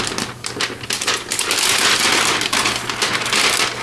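Clear plastic wrapping crinkling and crackling as a laptop is slid out of it, a dense run of crackles that fades near the end.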